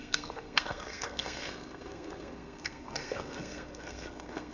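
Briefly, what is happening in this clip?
Close-miked chewing and biting into meat: many small irregular clicks and crunches of teeth and wet mouth sounds.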